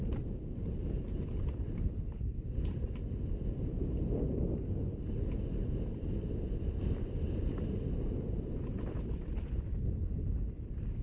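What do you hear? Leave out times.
Wind rushing over a helmet-mounted camera's microphone during a fast downhill mountain-bike descent, a loud steady low roar, with a few short knocks from the bike over the rough trail.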